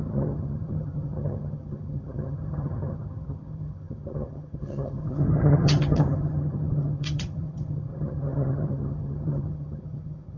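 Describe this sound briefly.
Thunder rumbling in rolling waves that swell and fade.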